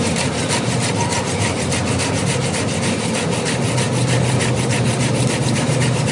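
Horseweed hand-drill spindle spun back and forth between the palms, its tip grinding into a 2x6 wooden fireboard: a rapid, even rhythm of rasping friction strokes.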